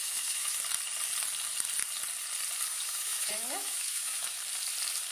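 Paneer cubes sizzling in hot oil in a frying pan as more pieces are laid in: a steady hiss with faint ticks from the pieces going in.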